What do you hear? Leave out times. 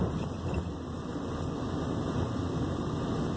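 A bus's engine running with road noise, heard from inside the cabin as it drives.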